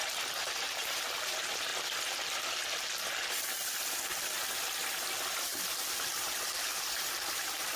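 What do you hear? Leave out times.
Raw chicken pieces deep-frying in hot oil in a karahi: a steady, loud sizzle.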